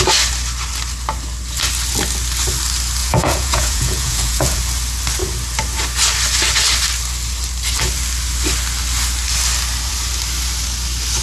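Corn tortillas sizzling steadily on a hot electric multi-cooker grill plate, with scattered clicks and knocks of a spatula against the plate as they are turned; the loudest knock comes about three seconds in.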